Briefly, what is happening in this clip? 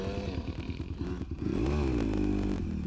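Dirt bike engine being ridden hard, its pitch climbing and dropping again and again as the throttle is opened and shifted through the gears.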